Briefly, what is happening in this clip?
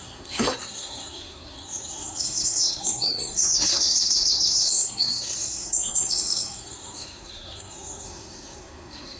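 Birds chirping and trilling in a busy outdoor chorus, loudest in two stretches, with a thin sweep falling quickly from high to low pitch about half a dozen times.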